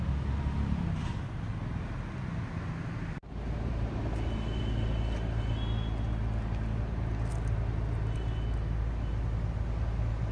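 Steady low background rumble that drops out for an instant about three seconds in, with a few faint, short high-pitched chirps later on.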